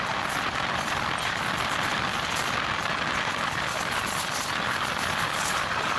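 MEMU passenger train running at speed: wheels on the rails and wind rushing along the side of the coach, an even, steady rushing noise.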